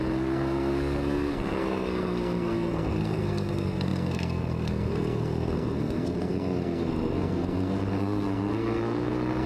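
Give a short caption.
1978 Yamaha TT500's single-cylinder four-stroke engine running hard under racing throttle, heard from on the bike.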